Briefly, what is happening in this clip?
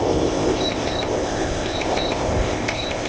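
DJI Mini 2 return-to-home warning beeps.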